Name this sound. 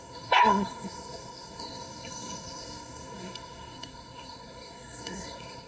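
dog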